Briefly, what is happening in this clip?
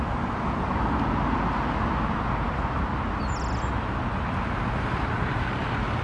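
Steady traffic on a multi-lane city avenue: a continuous wash of car tyres and engines, with the hum of individual vehicles rising and fading now and then.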